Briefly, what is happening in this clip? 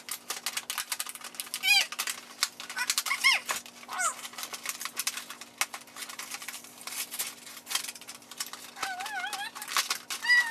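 Cardboard box and plastic packaging being handled and opened: a rapid, uneven string of crinkles and clicks. Now and then a young child's short, high-pitched wordless vocal sounds that waver up and down.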